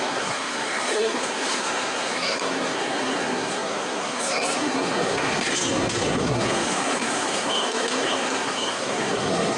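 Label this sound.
electric train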